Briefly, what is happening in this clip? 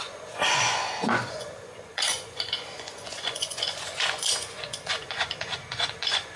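Scattered clicks, taps and knocks of tools and objects being handled, irregular and a few louder than the rest, with no drill running.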